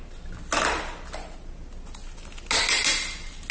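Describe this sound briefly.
Plastic and wooden toy kitchen pieces being handled: a wooden toy knife tapping and scraping on a plastic cutting board, and a plastic toy tomato cut apart into halves. The sound is a series of irregular clicks, taps and short crackling scrapes.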